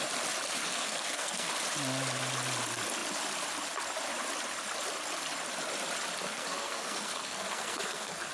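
River water rushing and churning through a gap in a makeshift bamboo-and-tarpaulin barrier, a steady stream sound. A brief low hum sits about two seconds in.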